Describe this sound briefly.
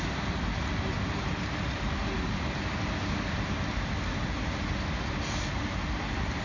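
A train at a station.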